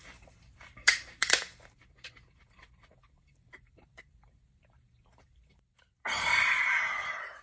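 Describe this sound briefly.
Close-miked mouth sounds of chewing and drinking from a plastic V8 juice bottle.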